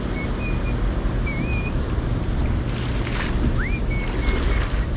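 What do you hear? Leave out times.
Wind buffeting the microphone and water moving around a kayak.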